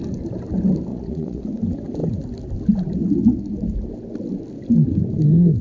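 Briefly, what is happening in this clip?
Muffled underwater water noise, an uneven low rumbling and gurgling that swells and fades.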